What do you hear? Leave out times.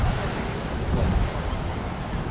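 Ocean surf washing onto the beach, heard as a steady rushing noise, with wind buffeting the microphone and adding an uneven low rumble.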